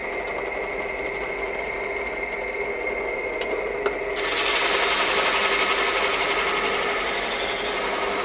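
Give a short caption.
Drill press running with a 1.5 inch Forstner bit.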